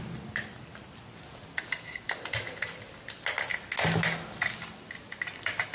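Scattered light clicks and rattles of a bundle of plastic DC barrel-plug adapter tips being handled and tried against an epilator's power socket, with a cluster of louder clicks about three and a half seconds in.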